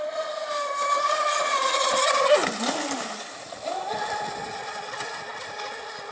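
Twin 40 mm brushless electric motors of a large RC racing catamaran whining at full speed over the hiss of spray. The whine climbs and gets louder as the boat closes in, drops sharply in pitch as it passes close by about two and a half seconds in, then settles to a steadier, quieter whine as it runs away.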